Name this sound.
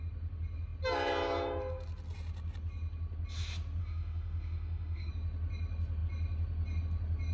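train horn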